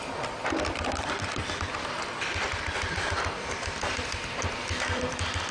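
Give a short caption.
Typing on a computer keyboard: irregular runs of keystroke clicks.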